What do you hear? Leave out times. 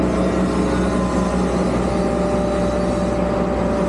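Zoomlion ZE370E excavator running steadily: a constant loud diesel drone with a hydraulic whine that drifts slightly in pitch as the boom lifts the mulcher head.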